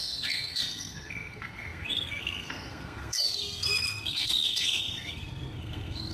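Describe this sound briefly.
Oriental magpie-robin singing: short phrases of varied rising and falling whistles and quick sharp notes, repeated with brief pauses between them.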